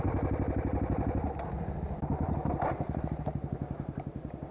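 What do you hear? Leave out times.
Honda CRF 250F's single-cylinder four-stroke engine running steadily on throttle.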